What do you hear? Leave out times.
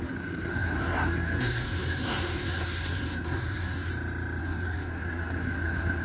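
Airbrush being flushed clean with water for a colour change, spraying hissing bursts of air and water.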